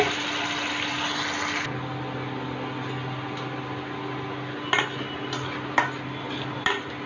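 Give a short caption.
Steel spoon stirring a thick methi curry in a steel pan: irregular metal clicks and scrapes against the pan.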